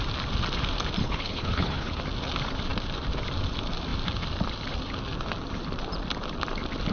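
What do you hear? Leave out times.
Mountain bike riding fast along a gravel path: tyres crunching and crackling over loose stones, with a steady low rumble underneath.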